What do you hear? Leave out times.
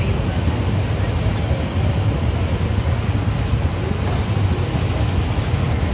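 Several motor scooter engines idling together in a steady, low drone, with crowd chatter around them.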